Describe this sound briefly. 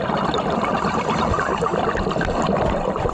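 Scuba regulator exhaust bubbles recorded underwater.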